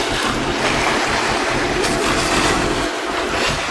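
Steady rush of sea water and wind around a sailboat under way, with wind buffeting the microphone.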